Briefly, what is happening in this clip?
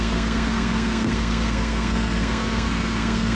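Steady low hum with hiss.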